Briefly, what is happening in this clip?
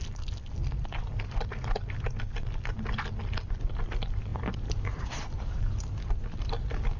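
A person biting and chewing grilled skewered food, with many short, sharp crunchy clicks all through, over a steady low rumble.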